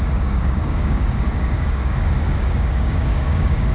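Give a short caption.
2011 BMW 135i's N55 turbocharged inline-six running at speed, heard from inside the cabin as a steady, loud drone mixed with heavy road and wind noise.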